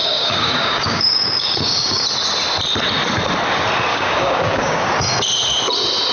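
Basketball bouncing and sneakers squeaking on a hardwood gym floor, with short high squeaks scattered through a steady din of play.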